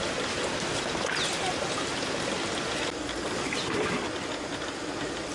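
Shallow rocky stream trickling, with two brief sharp sounds about a second and a half and four seconds in.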